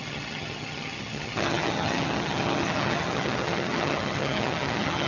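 Road traffic passing as a motorhome drives by. About a second in, the sound switches abruptly to louder, heavier traffic: the low steady hum of truck and bus engines.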